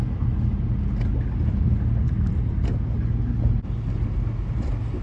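Steady low drone of a boat's engines running at low speed, an even hum with a little wind on the microphone.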